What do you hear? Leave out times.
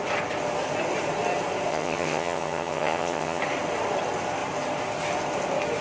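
Steady restaurant background noise, a hiss with a constant hum, with a few light clicks of cutlery on a plate scattered through it.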